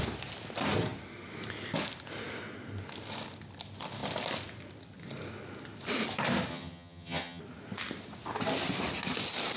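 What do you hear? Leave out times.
Plastic wrapping film and packing material rustling and crinkling as hands handle them, in irregular bursts, with a few sharp clicks and knocks.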